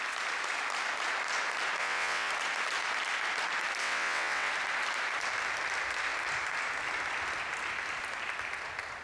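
Audience applauding, swelling up at the start, holding steady, and tapering off near the end.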